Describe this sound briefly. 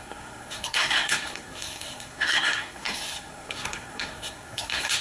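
Irregular small clicks and clinks of hand tools and loose motor parts being handled while an air compressor's electric motor is taken apart.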